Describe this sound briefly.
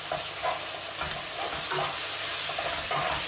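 Peppers and tomatoes sizzling in a frying pan while being stirred.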